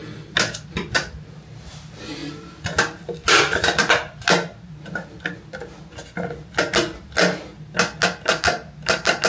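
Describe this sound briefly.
Plastic clicks and snaps from a MOES Zigbee smart wall switch as its cover panel is pressed and snapped into place on the switch body: many short, sharp clicks in irregular clusters.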